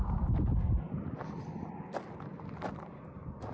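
Footsteps on loose gravel and stony ground: irregular, scattered crunching steps. A low rumble runs under the first second and then stops.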